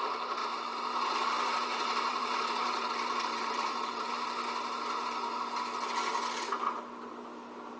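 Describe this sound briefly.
Benchtop drill press running, its motor humming steadily while a step drill bit cuts into a flat metal piece in three spells of loud cutting. Between the spells only the motor runs, with a few sharp knocks.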